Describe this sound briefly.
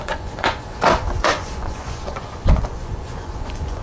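Plastic back cover of a Lenovo all-in-one computer being pressed and fitted by hand: a run of sharp clicks.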